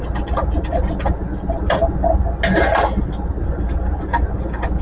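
Plastic parts of an HP Photosmart C4480 printer being handled during a teardown: a run of small clicks and knocks as the logic board is worked loose from the chassis, with one sharper knock about two seconds in and a short clatter just before three seconds.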